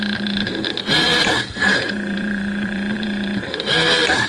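Small DC motor of a homemade PCB drill press running at a low idle with a steady hum, twice speeding up as a fine bit cuts through an FR-4 circuit board, about a second in and again near the end. Its speed controller raises the speed when the bit is loaded.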